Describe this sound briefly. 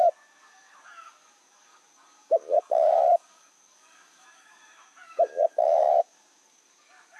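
Spotted dove cooing.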